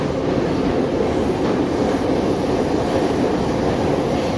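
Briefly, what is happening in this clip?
Inside an 81-717.5/714.5 "Nomernoy" metro car running at speed through a tunnel: a steady rumble of wheels on the rails with a constant hum.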